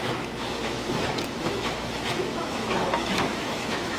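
Kitchen knife chopping green onion on a thick wooden cutting board: a run of short, sharp knocks at an uneven pace of about two or three a second, over a steady background hiss.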